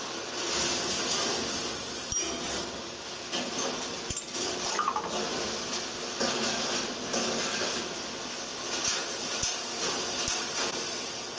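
Balls rolling along the stainless steel wire tracks of a rolling ball sculpture: a steady metallic rolling rattle with frequent sharp clicks and clacks as balls run over the track and knock into parts of it.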